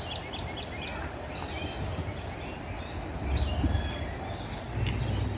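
Outdoor ambience with birds chirping in short, scattered calls, a quick run of them in the first second and more around the middle, over a steady low background rumble.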